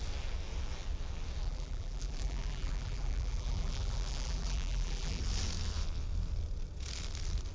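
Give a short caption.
Cicada killer wasps buzzing in flight.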